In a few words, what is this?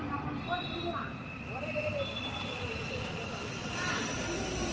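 vehicle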